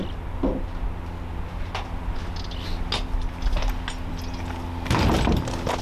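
Key and iron latch being worked in the lock of a wooden shed door: a few short clicks and knocks, with a louder rattle about four and a half seconds in, over a low steady rumble.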